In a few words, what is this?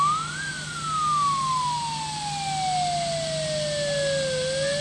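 siren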